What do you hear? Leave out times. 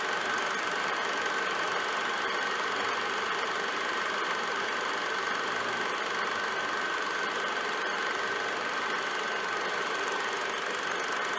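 Film projector running steadily: a constant mechanical whir with a steady high tone, unchanging throughout.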